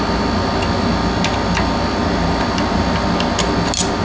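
A few light, sharp metallic clicks and taps of steel parts being handled on a mini lathe's bed as a shopmade carriage stop is tried out, over a steady low background hum.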